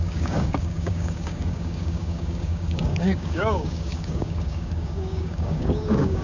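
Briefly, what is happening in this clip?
American bison grunting at irregular intervals as the herd mills around close by, over a steady low hum.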